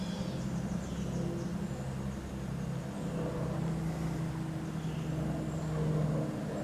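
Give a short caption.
Low steady motor hum, with a few faint bird chirps.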